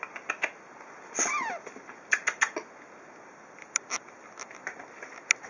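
Scattered light clicks and taps, with one short falling whimper from a young puppy about a second in.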